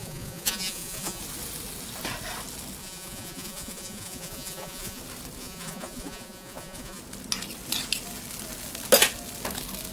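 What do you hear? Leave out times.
Bungeoppang batter sizzling steadily in hot fish-shaped griddle molds, with a few sharp metallic clicks and clanks from the molds and tools.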